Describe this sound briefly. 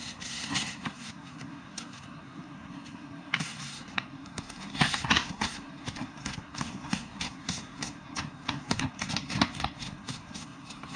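A sheet of paper being folded and creased by hand: irregular rustling and sharp crinkles, over a steady low hum.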